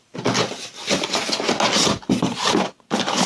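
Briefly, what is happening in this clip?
Paper and packaging crinkling and rustling as intercom kit parts and instruction sheets are handled, in irregular bursts with short pauses.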